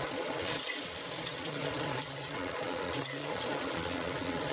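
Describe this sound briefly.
Celery and cashew nuts stir-frying in a wok: a steady sizzle, with the spatula scraping and knocking against the pan as the vegetables are tossed.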